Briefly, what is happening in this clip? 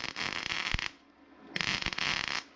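CO2 gas-shielded MIG welding on thin sheet steel with a 5-in-1 multi-process welder: the arc crackles and sizzles.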